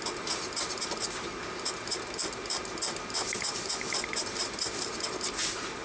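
Craft knife blade scratching and cutting screentone on a manga page in quick, short, irregular strokes, with one sharp click a little before three and a half seconds in.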